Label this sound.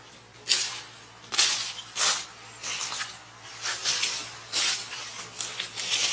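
leaf rustling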